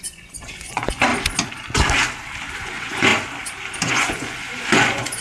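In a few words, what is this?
spoon in pan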